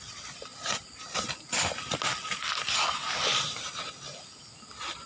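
Light handling noise: scattered faint crackles and clicks with a brief rustle, dying away over the last second or so.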